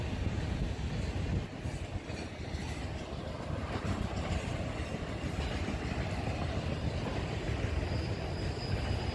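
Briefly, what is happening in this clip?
Freight train of autorack cars rolling past close by, a steady rumble of steel wheels on rail.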